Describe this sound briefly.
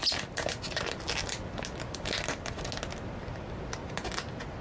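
Pokémon trading cards being handled one by one with sparse light clicks.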